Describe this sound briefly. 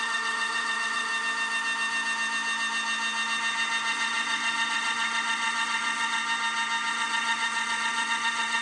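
Motorised cutter on an MDF rose engine running at speed with a loud, steady high whine while it cuts a wavy pumped pattern into a turning wooden blank.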